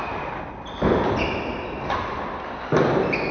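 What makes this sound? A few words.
badminton rally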